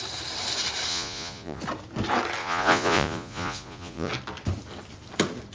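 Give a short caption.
A red rubber balloon being blown up by mouth.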